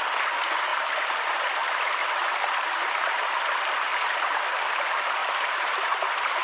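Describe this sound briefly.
Small rocky forest stream splashing in shallow cascades over stones and past a fallen log: a steady rush of running water with little low rumble.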